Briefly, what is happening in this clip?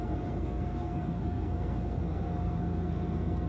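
Cabin drone of a Bombardier Q400 (Dash 8-400) in flight: its turboprop engines and propellers give a steady low hum with a constant thin whine above it, heard from inside the passenger cabin.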